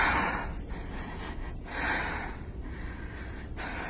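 A person breathing heavily close to the microphone: two breaths about two seconds apart, over a low steady rumble.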